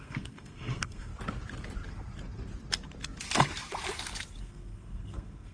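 An eel, released from a metal lip-gripper, drops into the river with one splash about three and a half seconds in. A few light clicks come just before it.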